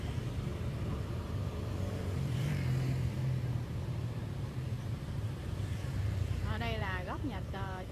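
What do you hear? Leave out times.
Busy street traffic, mostly motorbikes with some cars: a steady rumble of engines and road noise, with snatches of people's voices now and then.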